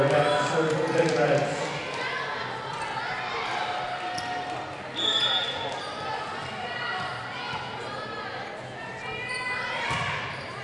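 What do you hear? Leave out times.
A volleyball rally in a gymnasium: sharp hits on the ball in play.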